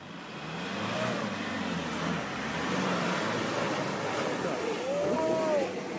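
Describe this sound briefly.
A 4x4 off-road vehicle's engine revs up and is held under hard load as the vehicle climbs a muddy slope, with dense noise from its tyres churning mud.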